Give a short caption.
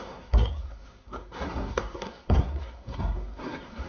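Old rubber inner tube being pulled out of a motorcycle's knobby tyre by gloved hands: rubber scuffing and rustling against the tyre and rim, with several sharp knocks.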